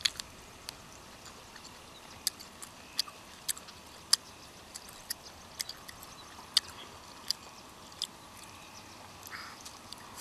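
Irregular sharp clicks of steamed clam shells knocking together and being pulled apart by hand while eating, more than a dozen of them, over a faint steady background.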